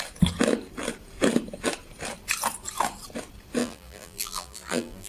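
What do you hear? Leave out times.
A person biting into and chewing hard clear ice.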